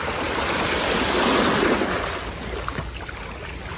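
Small sea waves washing over a rocky, seaweed-covered ledge; the wash swells a little about halfway through, then eases.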